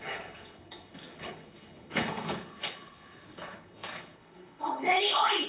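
A few scattered light knocks and clicks, irregularly spaced, as of objects being handled; a voice starts talking near the end.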